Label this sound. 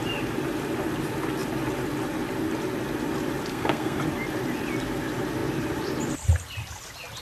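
pouring water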